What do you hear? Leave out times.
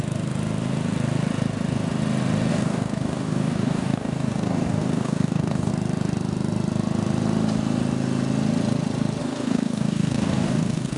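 Two garden tractor engines, a Gilson 11 hp and a Turf Trac 10/38 10 hp, running together at a steady throttle, their two engine notes drifting slightly against each other.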